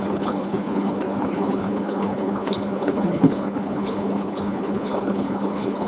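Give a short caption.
Noodles being eaten from glass plates: scattered light clicks of a metal fork against the plate and soft wet chewing and squishing of chowmein, over a steady low hum.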